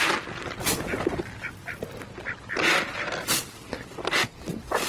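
Chickens squawking in several short, harsh calls spread through a few seconds.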